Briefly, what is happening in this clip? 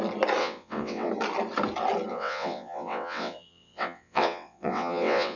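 A steel ladle stirring and scraping a thick tomato masala in a frying pan, with irregular sharp knocks of the ladle against the pan between stretches of scraping.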